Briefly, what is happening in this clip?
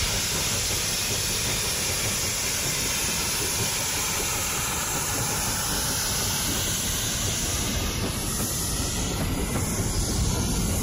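Steam locomotive hauling wooden carriages passing close by.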